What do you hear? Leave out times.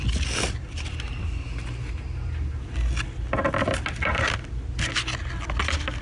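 Card stock being handled.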